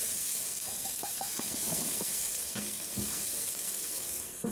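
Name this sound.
grilling steak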